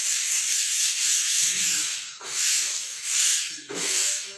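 Chalkboard duster rubbing chalk off a blackboard: a hissy scrubbing in long wiping strokes, with brief breaks between strokes about halfway through and near the end.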